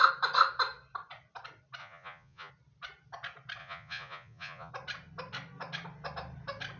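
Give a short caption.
Female chukar partridge calling.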